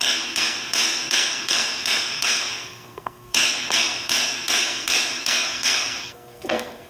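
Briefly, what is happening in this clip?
Rapid metallic clicking from the cast-iron lathe tailstock as its handwheel is spun by hand.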